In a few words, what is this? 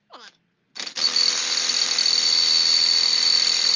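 impact wrench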